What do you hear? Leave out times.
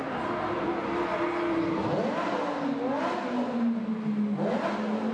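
Supercar engines revving on a street.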